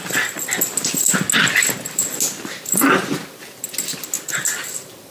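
Two small dogs, a Chiweenie and a Rat Terrier–Chihuahua mix, play-fighting: a quick string of short dog noises mixed with scuffling on bedding, dying down near the end.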